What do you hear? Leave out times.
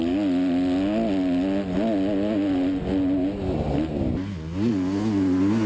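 Kawasaki motocross bike's engine revving hard around a dirt track, its pitch rising and falling again and again as the rider accelerates, shifts and backs off, with scattered clattering.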